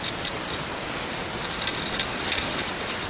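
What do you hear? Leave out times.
Homemade battery-powered coil motor making faint, irregular light clicking and ticking, its wire coil knocking in its paper-clip supports.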